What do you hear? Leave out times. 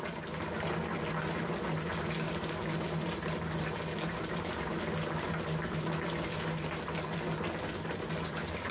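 Pork lung and potato soup simmering in a frying pan: steady bubbling with scattered small pops over a low hum.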